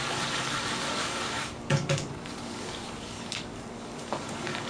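Vegetable shortening and sugar being beaten by hand in a glass bowl: a steady soft scraping, squishing hiss of the paste worked against the bowl, with a few sharp clicks, the loudest about two seconds in.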